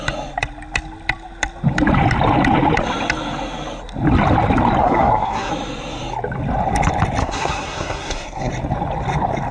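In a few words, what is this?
water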